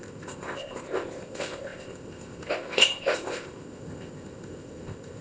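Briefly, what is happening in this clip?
Guinea pig biting and chewing a piece of raw carrot.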